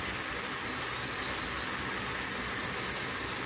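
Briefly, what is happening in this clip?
Eggplant slices sizzling as they are stir-fried in a pan, wooden chopsticks turning them over and clicking against the pan.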